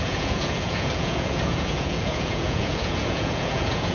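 Steady mechanical rumble and hiss of a moving escalator, with the echoing hall noise around it.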